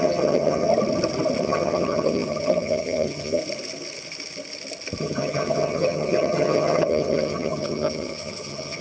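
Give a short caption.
Scuba regulator breathing underwater.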